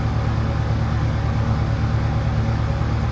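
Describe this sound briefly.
Steady low hum at an even pitch and level, with no breaks.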